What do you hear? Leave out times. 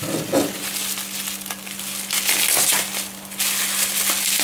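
Plastic bubble wrap crinkling and crackling in irregular bursts as it is handled and peeled off a small box, with a few soft thumps.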